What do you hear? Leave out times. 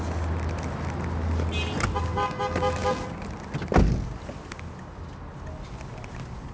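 Car engine idling with a steady low hum.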